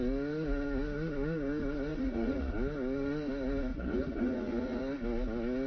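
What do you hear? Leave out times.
2019 Beta enduro motorcycle's engine pulling hard up a climb, its revs rising and falling over and over with the throttle.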